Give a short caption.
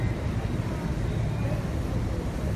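Tour boat's engine running steadily, a low drone, with passengers' voices faint over it.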